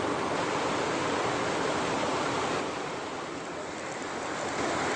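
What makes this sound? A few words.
waterfall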